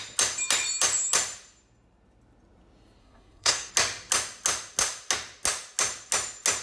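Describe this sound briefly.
Hammer striking a broken steel wheel stud in a wheel hub to drive it out the back of the hub, with ringing metallic blows. A quick run of blows comes first.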